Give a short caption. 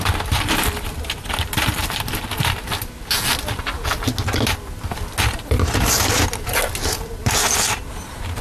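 Scattered clicks, clatters and scrapes of Christmas ornament balls and metal wire star frames being handled, with cable ties zipped tight.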